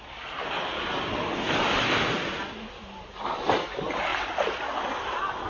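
Small waves breaking and washing up on the beach, swelling about one and a half seconds in, with a couple of short knocks later on.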